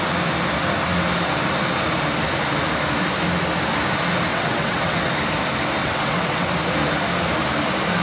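Jet dragster's jet engine running steadily at the starting line before a run: a loud, unbroken rush with a high steady whine.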